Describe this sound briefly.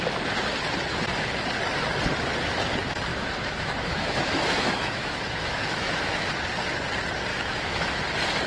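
Steady noise of wind and sea waves, with wind blowing on the microphone.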